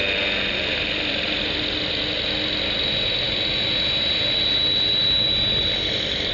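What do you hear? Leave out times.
Align T-Rex 600 RC helicopter spooling up on the ground.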